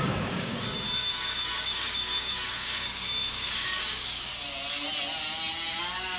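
Small handheld grinder grinding down fresh welds on a steel quarter-panel extension. Its high whine bends down about four seconds in and then wavers up and down as it is pressed into the metal.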